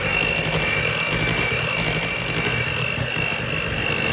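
Electric hand mixer running steadily, its beaters whipping cake batter in a glass bowl: a constant motor whine over a low hum.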